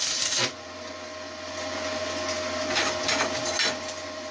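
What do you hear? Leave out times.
Stick welding arc burning a 6013 rod at 75 amps on 1/8-inch steel plate.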